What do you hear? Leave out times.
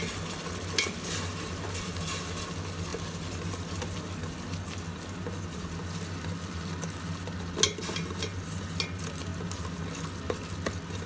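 Sugar-and-water syrup bubbling and sizzling in a pot as it cooks toward caramel, stirred with a utensil that scrapes and now and then knocks against the pot.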